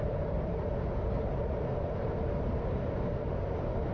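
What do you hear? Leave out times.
Singapore MRT train running at steady speed, a continuous rumble with a faint steady hum, heard from inside the car.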